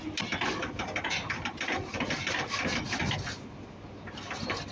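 Irregular metallic clicking and clatter of tools and hardware on a truck leaf spring being fitted to its hangers, dense for about three seconds, then a few scattered clicks.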